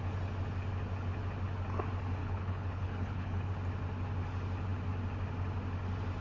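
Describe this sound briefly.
An engine runs steadily with a strong low hum.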